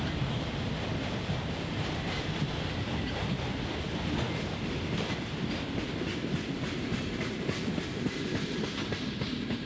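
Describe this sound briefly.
Freight train's autorack cars rolling past.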